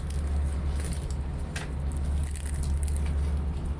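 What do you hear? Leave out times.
Leopard tortoises biting and tearing sweet potato leaves: irregular crunching bites, over a steady low hum.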